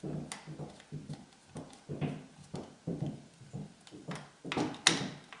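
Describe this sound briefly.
An ebike display and its mount being fitted to a bicycle handlebar by hand and with a screwdriver.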